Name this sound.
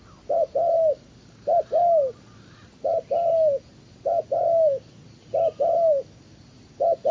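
spotted dove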